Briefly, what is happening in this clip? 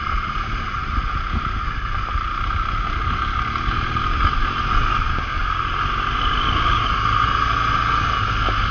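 BMW R 1200 GS LC boxer-twin motorcycle ridden along a gravel off-road track, heard on board: a low engine rumble under steady wind and ride noise.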